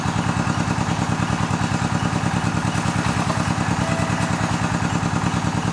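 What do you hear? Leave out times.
A small engine idling steadily nearby, a low even hum with a fast regular pulse.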